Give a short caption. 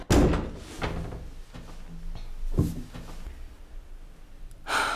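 A door being handled and banged shut.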